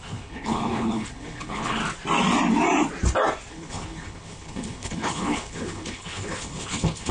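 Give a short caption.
Several dogs play-fighting, growling and grumbling on and off, with a few short, sharp yips or barks.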